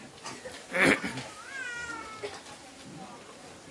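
A short, loud, harsh noise about a second in, then a brief high-pitched animal call that glides up and then falls away, a little under two seconds in.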